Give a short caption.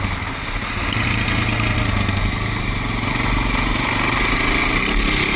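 Suzuki ATV engine running as the quad is ridden over grass.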